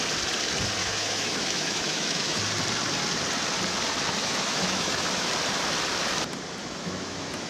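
River water rushing over a rock slab and down a small cascade into a pool: a steady, dense rush. Near the end it abruptly becomes duller and a little quieter.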